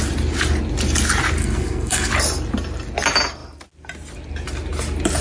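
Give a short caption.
Wooden spatula tapping and scraping against a stainless steel mixing bowl as a noodle salad is tossed, in scattered light clinks.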